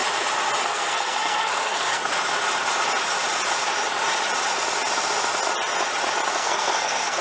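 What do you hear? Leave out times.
Oxy-fuel gas torch burning steadily with an even hiss, its flame held on a cracked high-strength steel part to preheat it before welding.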